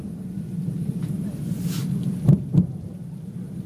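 Distant fireworks shells bursting: a sharp bang right at the start and two more in quick succession about two and a half seconds in, with a brief hiss just before them, over a steady low hum.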